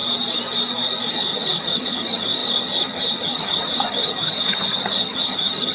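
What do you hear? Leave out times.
Crickets chirping in a steady, pulsing chorus.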